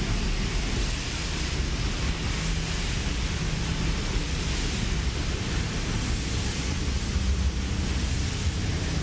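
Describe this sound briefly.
A train of carriages pushed back by two steam locomotives, NSW 3237 and 5917, rolling past with a heavy low rumble of wheels on rail.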